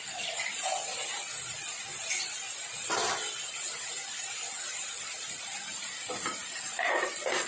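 Rendang spice paste being sautéed in oil in a pan until fragrant, with a faint steady sizzle. One sharp knock about three seconds in, and a quick run of knocks and clatters near the end.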